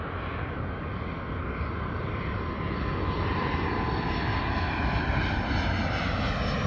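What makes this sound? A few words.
jet airliner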